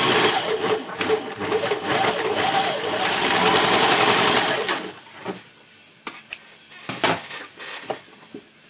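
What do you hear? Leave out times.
Serger (overlock machine) stitching and trimming the ends of spandex bikini pieces.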